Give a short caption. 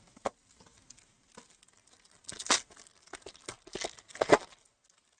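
Foil trading-card pack being torn open and crinkled by hand: a few short, faint tearing and crinkling sounds.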